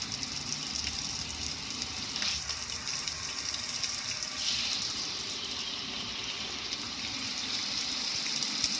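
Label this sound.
pouring water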